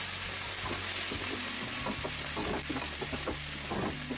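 Chopped tomatoes sizzling in hot oil with fried onions, ginger and garlic in a nonstick frying pan while a wooden spoon stirs and scrapes them. The spoon knocks against the pan a few times, loudest about two and a half seconds in and again just after four.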